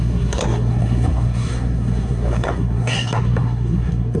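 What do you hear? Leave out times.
Driving range sounds: a few sharp clicks and knocks from golf clubs striking practice balls and balls knocking together.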